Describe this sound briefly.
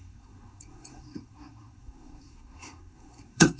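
Snap-ring pliers clicking and clinking against the lock ring on the fan-wheel hub of a 500W air-cooled CNC spindle as the ring is worked off. Irregular small metallic clicks, a handful of them louder.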